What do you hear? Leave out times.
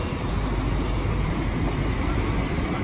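Steady road traffic noise, a continuous low rumble of cars.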